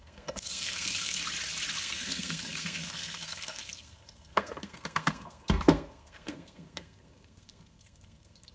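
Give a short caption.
Soaked black-eyed peas being rubbed and sloshed by hand in a plastic basin of water to loosen and wash off their skins.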